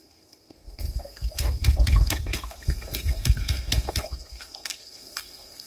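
A hand stone pounding on a boulder: a quick run of about a dozen sharp stone-on-stone knocks, about four a second, thinning out near the end. It is crushing smoked tomato, chillies and herbs into chutney.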